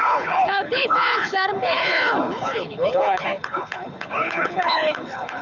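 Several voices shouting and yelling over the play. From about three to five seconds in comes a quick run of sharp clacks: lacrosse sticks striking each other and the ball.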